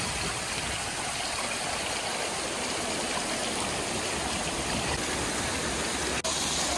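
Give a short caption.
Stream water rushing steadily over rocks and small waterfalls.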